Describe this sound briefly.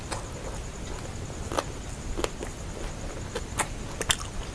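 A person eating rice and curry by hand: chewing and mouth smacks.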